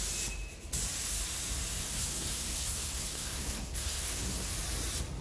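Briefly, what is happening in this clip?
Compressed-air paint spray gun hissing as paint is sprayed onto a car body, in long stretches broken by several brief pauses.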